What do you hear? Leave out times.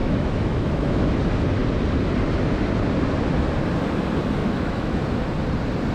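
Rough sea surf breaking and washing up the beach in a steady rush, with wind buffeting the microphone.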